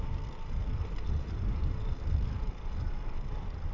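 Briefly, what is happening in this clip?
Riding noise from a mountain bike on the trail: a loud, steady rumble of wind on the microphone and tyres on the ground, with a faint humming tone that slowly falls in pitch.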